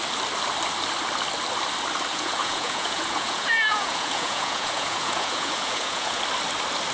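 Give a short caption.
Mountain stream rushing steadily over rocks.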